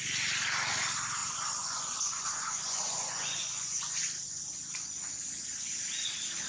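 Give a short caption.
Steady outdoor insect chorus, a continuous high chirring.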